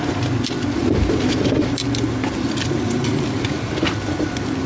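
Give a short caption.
Meat sizzling on a small charcoal grill, with scattered sharp pops and clicks of fat and metal tongs on the grate as chicken drumsticks are turned. A steady low hum runs underneath.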